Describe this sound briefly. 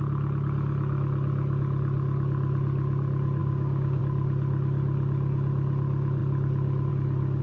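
A 2014 Fiat 500L's 1.4-litre turbocharged four-cylinder runs through a straight-piped exhaust with the muffler and resonator removed.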